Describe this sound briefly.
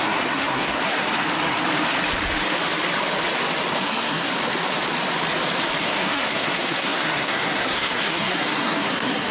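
A small mountain stream running over rocks and a little cascade.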